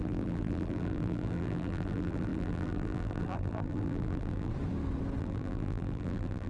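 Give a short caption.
Sport motorcycle's inline-four engine running at a steady highway cruise, its pitch drifting slightly, under heavy wind rush.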